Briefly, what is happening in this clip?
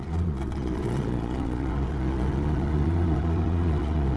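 Off-road vehicle's engine heard from inside the cab while driving on a muddy track.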